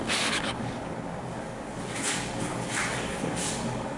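A man's short, sharp breaths through the nose, four or five quick hissy puffs, while he holds flexed poses.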